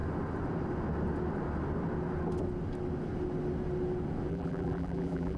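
Steady road and engine noise inside a vehicle's cabin while driving at highway speed: a low, even rumble with a faint steady whine.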